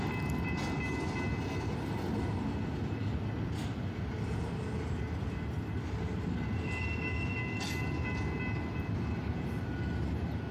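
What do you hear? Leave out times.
Long BNSF double-stack intermodal freight train rolling slowly past: a steady low rumble of steel wheels on rail.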